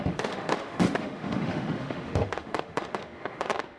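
Professional fireworks display: shells bursting in an irregular run of sharp bangs, several coming in quick clusters, the loudest about half a second in.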